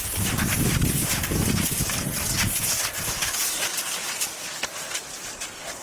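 Rhythmic crunching and scraping on snow from a cross-country skier's skis and pole plants, close to the microphone, with a heavy rumble of movement and wind on the microphone that fades out about three seconds in.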